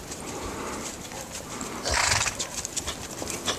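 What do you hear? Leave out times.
Horse cantering under a rider through snow.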